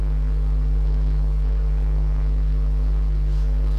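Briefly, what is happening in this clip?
Steady low electrical hum with several higher overtones, unchanging.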